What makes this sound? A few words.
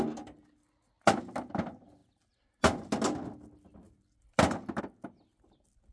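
stones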